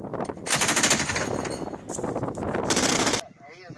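Truck-mounted ZU-23-2 twin 23 mm anti-aircraft autocannon firing a long, rapid burst, which is at its loudest from about a second in and stops abruptly about three and a half seconds in.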